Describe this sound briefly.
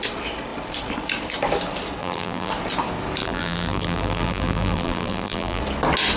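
A fork clinking and scraping against ceramic dinner plates as people eat: scattered irregular clinks.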